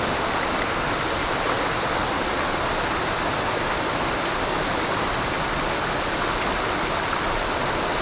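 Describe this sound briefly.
Shallow mountain stream babbling over rocks: a steady, unbroken rush of running water.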